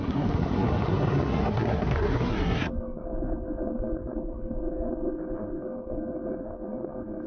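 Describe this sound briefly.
Suzuki Grand Vitara SUV braking hard on asphalt from 60 km/h with ABS engaged, heard as a loud rumble of tyre, road and wind noise across several shots.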